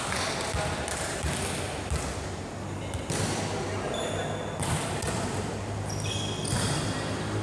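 A volleyball being struck and bouncing on a wooden court: a string of sharp smacks, the loudest a little under a second apart early on and a close pair about four and a half seconds in. Sneakers squeak briefly on the floor, and players call out now and then.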